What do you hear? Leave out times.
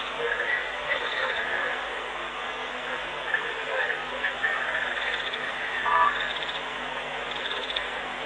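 Night chorus of wild animals in the African bush.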